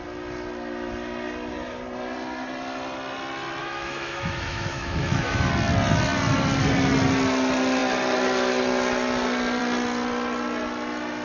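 Seagull Models Bücker Jungmeister radio-controlled biplane flying past, its engine and propeller drone getting louder in the middle of the pass. Its pitch rises and then falls as it goes by.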